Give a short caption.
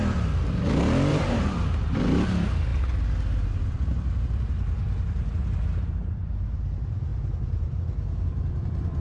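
Quad bike engines running steadily in low gear.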